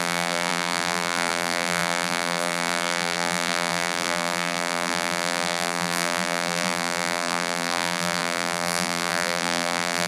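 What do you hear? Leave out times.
Steady splashing of water returning into an indoor koi pond from its waterfall and jet, with a faint steady hum under it.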